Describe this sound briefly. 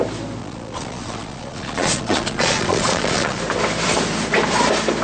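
A padded fabric bag holding towing mirrors being pushed and shuffled into a caravan's plastic front locker: rustling and scraping, with several knocks as it bumps against the other gear. A steady low hum runs underneath.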